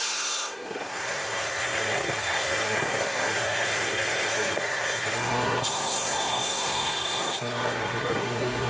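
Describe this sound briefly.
Router table's router running at high speed and cutting mahogany box-joint pieces in several separate passes: a steady high whine with a bed of cutting noise. It drops out briefly between passes.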